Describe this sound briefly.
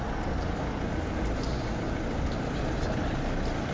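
Slow-moving queue of vans, cars and a box lorry in traffic.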